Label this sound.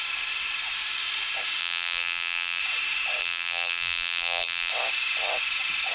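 misting system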